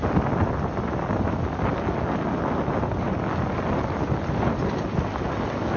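Wind buffeting the microphone of a phone held out the window of a moving Jeep Grand Cherokee, mixed with the tyres rolling on the road. A short bump near the end.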